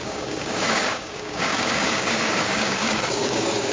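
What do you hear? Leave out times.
Countertop blender motor running steadily, lightly pureeing a jar of cooked zucchini, carrot, bell pepper and onion.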